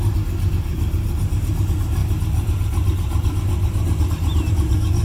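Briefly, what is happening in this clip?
The freshly rebuilt engine of a 1984 Chevrolet Camaro idling steadily with a low exhaust rumble.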